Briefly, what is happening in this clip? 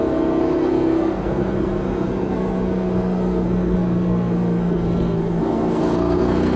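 Mazzanti Evantra's 7.0-litre V8 heard from inside the cabin, running steadily.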